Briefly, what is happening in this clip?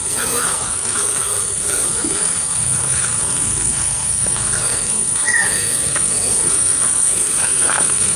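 Steady high-pitched insect chorus, with a few brief chirps now and then.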